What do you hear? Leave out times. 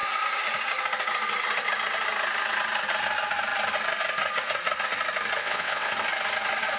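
Cordless reciprocating saw cutting through a metal exhaust pipe at the muffler outlet: the motor runs steadily at full speed with the blade chattering fast against the metal, loud.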